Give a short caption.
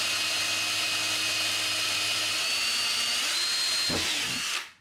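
Cordless drill boring a 5/32-inch bit through ABS plastic.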